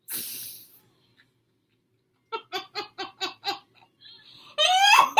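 A young woman laughing. A short breathy burst comes first, then a quick run of about six 'ha's, then loud, high-pitched squealing laughter near the end.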